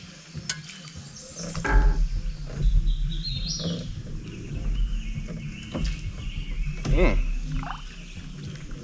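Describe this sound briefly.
Wild birds calling and singing in short stepped high phrases.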